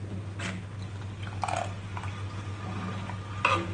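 A steel ladle knocking and scraping against the inside of a steel pot while stirring simmering sambar: three short clinks, the loudest near the end, over a low steady hum.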